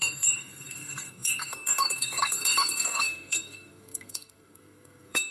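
A teaspoon clinking against a china cup: a run of quick stirring clinks, then three separate taps near the end, each leaving a short ring.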